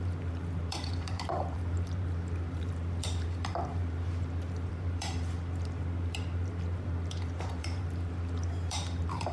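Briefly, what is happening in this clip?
A spoon stirring thick, creamy macaroni fruit salad in a glass bowl.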